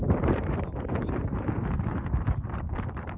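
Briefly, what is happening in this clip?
Loud, gusty wind buffeting the microphone.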